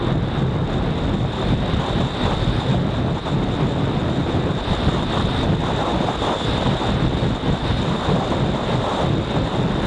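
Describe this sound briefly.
Honda CBR250R's single-cylinder engine running steadily at high speed, under heavy wind rush on the microphone, with a thin high whine over it.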